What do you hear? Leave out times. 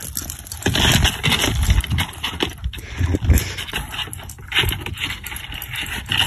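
Dogs playing and scuffling: irregular scrabbling, rustling and knocking sounds.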